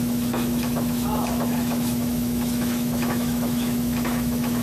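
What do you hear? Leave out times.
Dry-erase marker writing on a whiteboard: faint, irregular taps and scratches of the pen strokes, over a steady hum.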